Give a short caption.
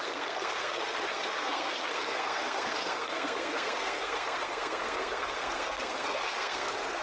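Shallow rocky stream running, a steady rush of water over stones.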